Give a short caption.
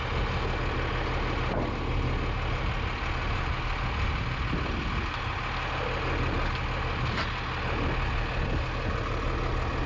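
New Way automated side-loader garbage truck's engine idling steadily, with scattered knocks and clatter as trash in the hopper is shifted by hand.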